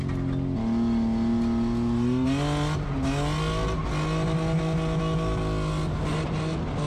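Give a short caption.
Nissan Skyline R33 drift car's engine at high revs, heard from inside the cabin while it drifts, with tyres skidding.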